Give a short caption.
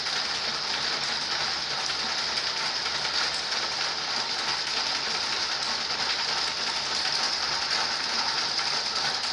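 A 24-spindle high-speed wire braiding machine running, its spindles clattering in a dense, steady mechanical rattle with a bright high hiss.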